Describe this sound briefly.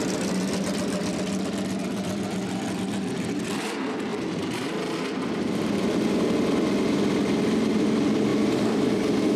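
1.5-litre V6 engines of Ferrari 156 F1 'Sharknose' racing cars running at low revs as the cars roll slowly.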